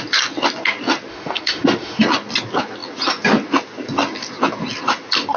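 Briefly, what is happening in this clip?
Close-miked wet eating sounds of a person eating curry with his hand.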